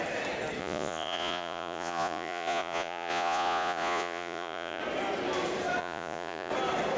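Indistinct voices of people talking in a gymnasium, with a few scattered sharp thuds.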